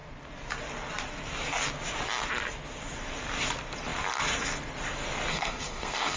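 Short swishing sounds in pairs about every two seconds, from someone squeezing and releasing a foam-covered spring thigh exerciser with her leg.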